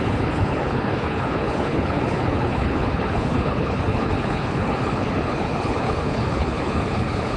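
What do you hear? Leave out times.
E5 series Shinkansen moving along an underground platform, a steady rumble of wheels and traction motors that eases off gradually.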